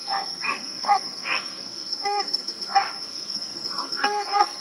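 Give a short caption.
A flock of flamingos honking: short, goose-like calls coming irregularly, often several close together, over a steady high-pitched buzz of insects.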